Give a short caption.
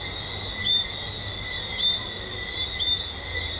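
Caribbean treefrogs calling at night: many short, high chirps repeated again and again, more often as it goes on, over a steady high insect trill.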